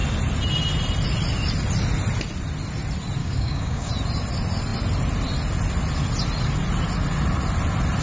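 Steady low rumbling noise with a constant thin high-pitched whine over it; a single sharp click about two seconds in, after which the rumble drops a little.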